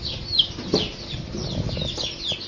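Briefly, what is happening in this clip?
Young chicks peeping.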